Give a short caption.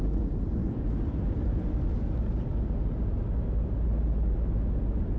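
Jet airliner cabin noise on landing: a steady low rumble on final approach.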